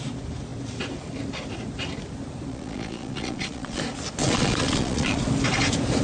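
Felt-tip marker drawing on paper: faint, short scratchy strokes. About four seconds in, a louder noise sets in over the strokes.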